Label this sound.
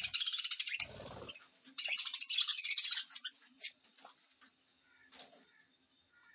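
budgerigar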